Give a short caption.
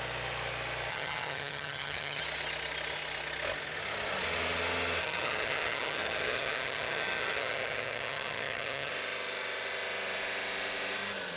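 Tractor engines running and being revved.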